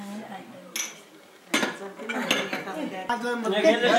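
Dishes, glasses and cutlery clinking on a crowded dinner table, with a sharp clink about a second in and more clinks from about halfway, under people's voices.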